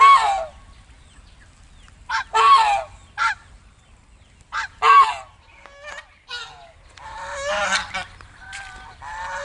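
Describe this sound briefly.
Flock of domestic geese honking repeatedly in short, irregular calls.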